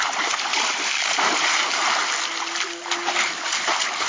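Lurchers splashing and paddling through shallow lake water, one swimming out after a floating toy. Irregular splashes, loudest about a second in.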